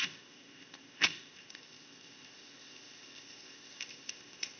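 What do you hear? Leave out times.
Irregular clicks and light knocks of test leads, crocodile clips and banana plugs being handled and clipped onto a resistor's terminals.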